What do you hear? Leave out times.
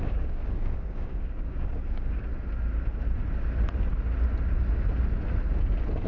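Vehicle driving on a rough dirt track, heard from inside the cabin: a steady low rumble of engine and tyres with scattered knocks and rattles over the bumps.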